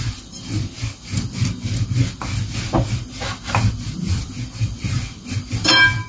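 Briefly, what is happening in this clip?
Wooden rolling pin rolled back and forth over a thick stack of oiled, floured dough layers, a steady rhythm of soft rubbing strokes as the layers are pressed together into one thin sheet for samosa pastry.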